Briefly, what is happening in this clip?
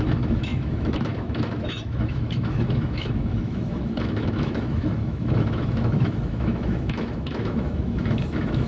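Narrow-gauge steam train running on the track.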